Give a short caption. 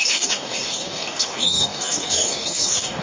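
A flock of small dark songbirds in a bare treetop calling together.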